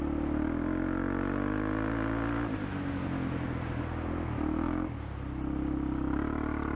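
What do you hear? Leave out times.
Off-road vehicle's engine running under load, its revs rising and falling with the throttle.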